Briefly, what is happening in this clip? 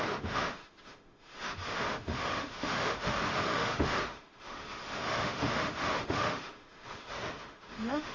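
Dried nettles rubbed by gloved hands over a wire mesh screen of about 7–8 mm squares: a continuous scratchy rustle of quick strokes as the brittle leaves are shredded through the mesh and the stems are held back.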